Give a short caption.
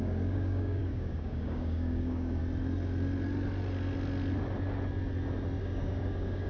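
ATV engine running steadily under way on a dirt trail.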